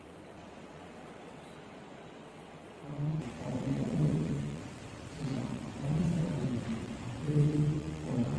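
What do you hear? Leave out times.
Indistinct distant voice over a low rumbling background noise.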